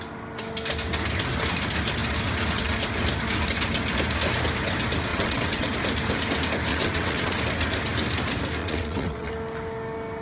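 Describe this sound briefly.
An EBH200 roadheader's studded rotary cutting head grinds into potash rock, a dense crackling, grinding noise over the machine's steady droning hum.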